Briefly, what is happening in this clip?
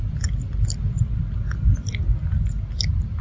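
A macaque chewing mango close to the microphone: a stream of small, irregular wet clicks and smacks, over a steady low rumble.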